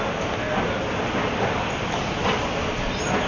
Brussels, Central Station, electric buzz
Electric buzz coming from the neon lights.
City of Brussels, Belgium, 17 August 2008